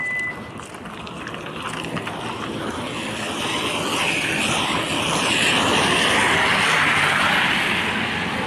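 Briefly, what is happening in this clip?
A vehicle's tyres hissing past on a rain-soaked road.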